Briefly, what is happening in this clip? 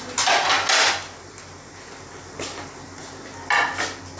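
A few short bursts of clattering household handling noise.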